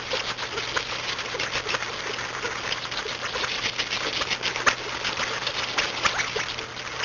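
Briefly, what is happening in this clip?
A flock of California quail pecking and scratching for seed in the snow: a dense, constant pattering of small pecks and footsteps.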